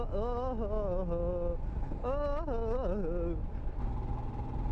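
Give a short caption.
Royal Enfield Himalayan's single-cylinder engine running steadily on the move, under a low, even rumble of wind.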